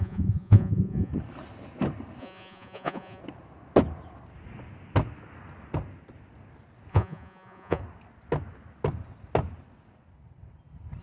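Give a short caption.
Car door's plastic interior trim being pressed and knocked into place.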